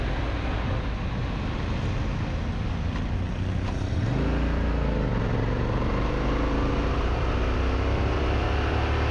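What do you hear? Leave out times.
Yamaha Ténéré 700's parallel-twin engine running as the motorcycle rides along, under a steady rush of noise.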